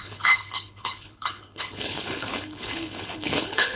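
Stainless steel plates and bowls clinking and ringing as small children knock and handle them. About halfway through, plastic packaging starts rustling and crinkling.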